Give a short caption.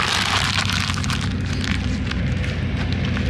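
Bratwursts sizzling on a hot grill grate.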